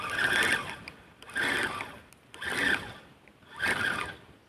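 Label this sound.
fishing reel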